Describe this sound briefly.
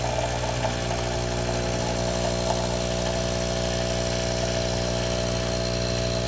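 Nespresso Lattissima One capsule machine's pump humming steadily while it brews a lungo.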